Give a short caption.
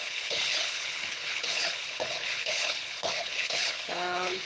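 Blended shallot, garlic and ginger paste sizzling steadily in hot oil in a metal wok with whole spices, while it is stirred with a slotted metal spatula.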